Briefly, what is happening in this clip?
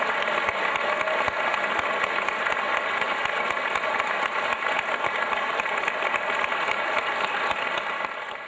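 Audience applauding steadily.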